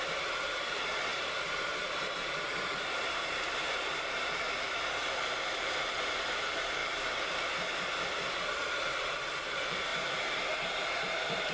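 Handheld craft heat gun blowing steadily, a constant motor whir and rush of hot air, as it dries wet acrylic paint on a paper art page.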